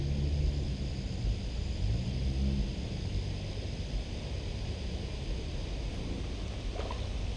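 Low engine rumble of passing motor-vehicle traffic, its pitch rising about one and a half to two and a half seconds in, then settling into a steady drone.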